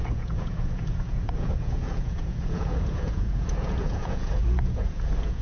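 Off-road vehicle engine running steadily while driving a dirt trail, a low rumble with wind buffeting the microphone.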